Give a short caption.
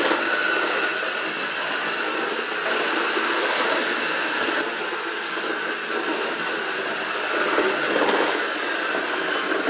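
Hornby OO gauge BR Standard Class 7MT Britannia model locomotive running round a test track: a steady whir of its small electric motor and gearing with its wheels on the rails, swelling and fading a little as it goes round. It runs freely after repair of its motor and re-securing of the drive cog to the motor shaft.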